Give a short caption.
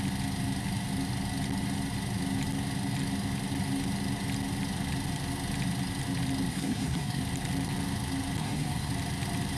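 Chevrolet ZZ4 small-block V8 of a race boat running at a steady pace, heard from on board. It runs through 180-degree headers, which give it an uneven note unlike a usual V8.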